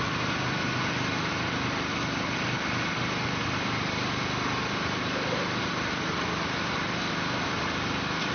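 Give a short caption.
Steady drone of a running engine, with a low even hum under a broad hiss.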